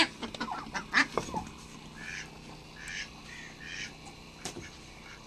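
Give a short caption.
Ducks quacking.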